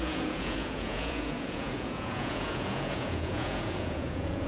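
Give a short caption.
Off-road pickup truck's engine revving hard and easing off as it is driven around a dirt course, with the noise of a crowd's voices underneath.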